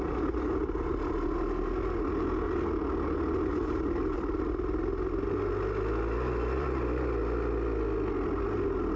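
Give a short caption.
Dirt bike engine running hard under throttle.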